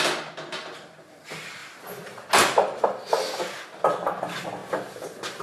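Handling knocks from a 12-volt compressor fridge cabinet being moved: a sharp clunk at the start that dies away over about a second, a second clunk about two seconds in, then lighter knocks and clicks.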